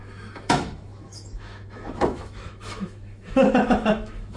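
Carbon fiber car hood pushed down onto a front strut bar it cannot clear: one sharp knock about a second in, a lighter knock about two seconds in. Near the end a man's short frustrated groan.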